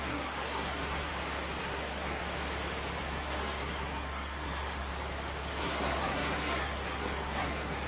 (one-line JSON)
{"title": "龍門村, Huxi Township - sound of the Waves", "date": "2014-10-21 11:19:00", "description": "At the beach, sound of the Waves\nZoom H2n MS+XY", "latitude": "23.55", "longitude": "119.68", "altitude": "6", "timezone": "Asia/Taipei"}